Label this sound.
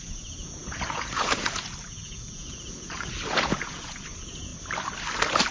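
water splash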